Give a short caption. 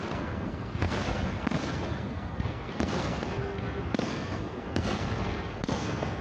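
Aerial fireworks bursting in rapid, overlapping succession.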